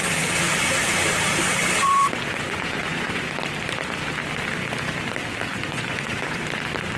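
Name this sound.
rain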